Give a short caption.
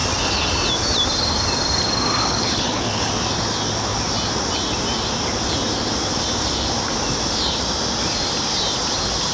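Evening chorus of crickets and other insects.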